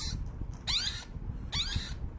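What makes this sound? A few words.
parrot chick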